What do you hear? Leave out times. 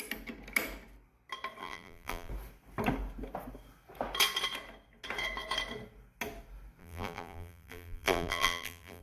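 Irregular metallic clinks and knocks, about a dozen, some ringing briefly: small metal parts and tools being handled on a brass pressure-washer pump head and its steel frame during valve removal.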